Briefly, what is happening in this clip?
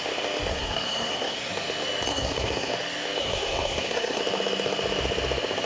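Electric hand mixer running steadily, its beaters whisking eggs, brown sugar and oil in a glass bowl.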